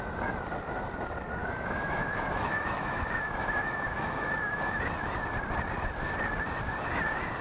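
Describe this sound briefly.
Rushing airflow and a steady high whistle, picked up by a small camera mounted on an RC model plane in flight.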